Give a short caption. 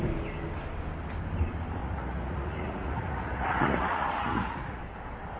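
City street traffic: a low vehicle rumble.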